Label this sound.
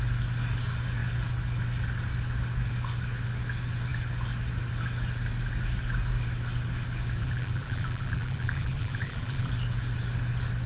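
hum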